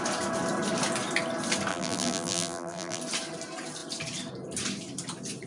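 Water from a garden hose pouring and splashing into a fish pond, a steady running-water sound.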